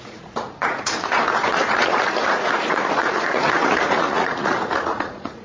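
Audience applauding: many people clapping, starting about half a second in and dying away near the end.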